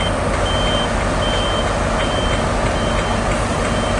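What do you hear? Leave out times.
Class 158 diesel multiple unit running slowly into the platform with a steady engine drone.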